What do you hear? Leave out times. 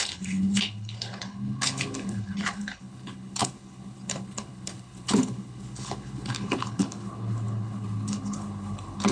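Wet, foamy soap squeezed and kneaded by hand in a plastic bowl of soapy water.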